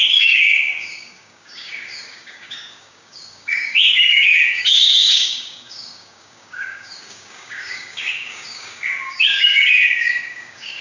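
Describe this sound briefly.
Red-whiskered bulbul singing.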